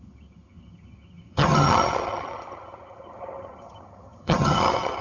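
Two 9mm pistol shots about three seconds apart, each followed by a 10-inch steel gong ringing from the hit, its clear tones fading over a couple of seconds.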